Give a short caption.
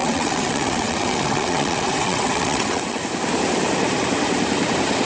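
Black Hawk military helicopter running loud and steady in a low hover, its rotor and turbine noise filling everything.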